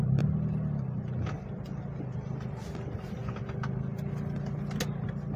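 Car engine running as the car drives slowly, heard from inside the cabin. A steady low hum swells briefly just after the start, with scattered light knocks and rattles.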